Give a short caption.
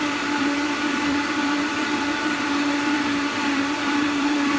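Vitamix blender running at high speed, churning ice and frozen fruit into a smoothie, pretty loud.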